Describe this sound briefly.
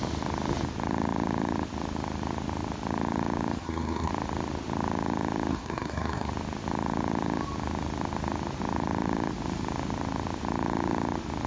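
A kitten purring steadily as it dozes.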